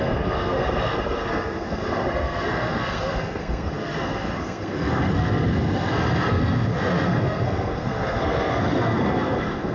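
Twin-engine jet airliner's engines at takeoff thrust during the takeoff roll, a heavy, steady rumble and roar that grows louder about halfway through as the plane nears liftoff.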